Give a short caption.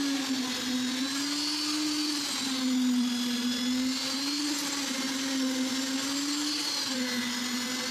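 Electric concrete needle vibrator running with a steady motor hum and whine.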